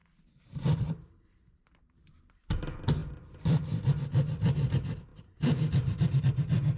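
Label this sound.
drywall saw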